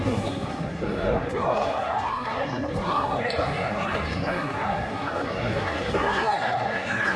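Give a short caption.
Girls' basketball game in a gymnasium: many players' and spectators' voices calling out over a basketball bouncing on the hardwood floor, all echoing in the large hall.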